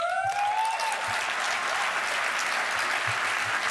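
Audience applauding steadily, with a brief rising cheer from one voice as the clapping begins.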